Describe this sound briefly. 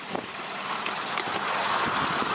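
Miniature railway train running, heard from on board: a steady rolling rush with irregular clicks from the wheels on the track, and wind on the microphone.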